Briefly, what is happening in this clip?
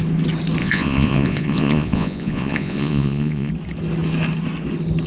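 Daiwa Airity 1000D spinning reel being cranked steadily on a retrieve.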